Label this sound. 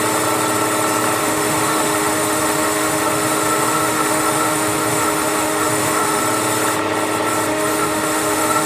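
engine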